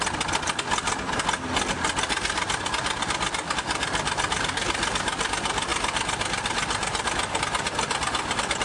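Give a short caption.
International Harvester TD-20 crawler dozer's diesel engine running steadily on a test run after a clutch replacement.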